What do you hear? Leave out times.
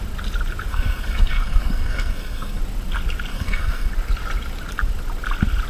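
Kayak moving through shallow water.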